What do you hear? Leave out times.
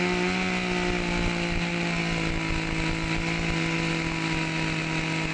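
Mitsubishi TM24 24cc two-stroke brush cutter engine revved from idle up to full throttle and held there steadily.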